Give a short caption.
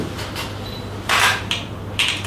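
DSLR camera shutter firing again and again, sharp single clicks and quick doubles, about eight frames in all.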